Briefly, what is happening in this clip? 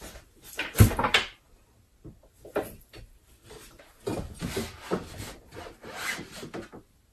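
Plywood strips being handled on a miter saw bench: scattered wooden knocks and clatter as pieces are set down and shifted.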